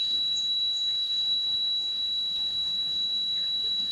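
A faint, steady high-pitched tone held at one unchanging pitch.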